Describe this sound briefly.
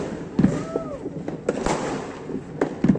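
Fireworks going off.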